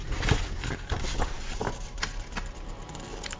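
Sheets of printed paper rustling and crackling as they are handled and a folded art print is opened, with a run of quick sharp crinkles that is densest in the first half.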